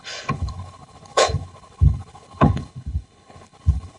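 A handful of soft clicks and dull knocks, spaced irregularly, picked up by a computer microphone while the screen is being scrolled.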